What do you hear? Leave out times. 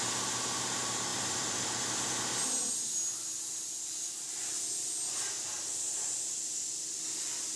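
CNC plasma torch cutting steel plate: a steady hiss of the arc and compressed air.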